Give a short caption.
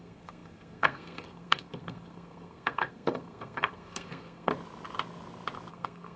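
Irregular light clicks and taps of hands working a hinged stamp-positioning tool: a clear stamp being set on the card and the clear plastic lid closed and pressed down. A faint steady hum runs underneath.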